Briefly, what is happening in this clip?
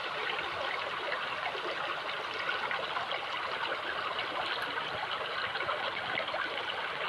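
Shallow stream running steadily over a pebble bed.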